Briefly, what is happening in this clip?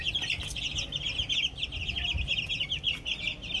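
A flock of Plymouth Rock chicks peeping continuously, many short high cheeps overlapping one another.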